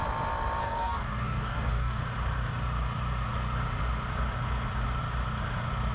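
Sport motorcycle engine running steadily at road speed, heard from the rider's seat under a steady rushing noise. A brief dropout of silence comes right at the start, and the engine note changes about a second in.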